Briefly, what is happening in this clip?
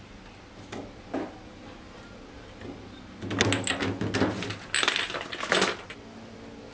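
Kitchen handling clatter: spice jars knocking and clinking in a plastic basket on a stainless steel counter, in several short bursts of clicks.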